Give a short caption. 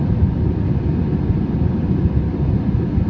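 Steady low jet engine and airflow noise heard inside the cabin of an Airbus A319 climbing after takeoff, with a faint steady hum above it.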